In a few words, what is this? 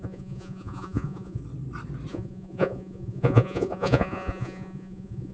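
cable plug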